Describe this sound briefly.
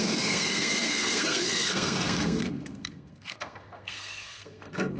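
Cordless drill drilling into aluminium sheet.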